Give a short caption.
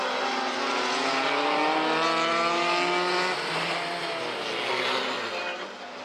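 Several rallycross cars' engines revving hard on a dirt track, their pitch climbing and falling again and again with throttle and gear changes, the sounds of more than one car overlapping.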